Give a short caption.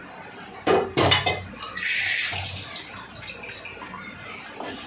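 Kitchen utensils clinking and clattering: a few light knocks.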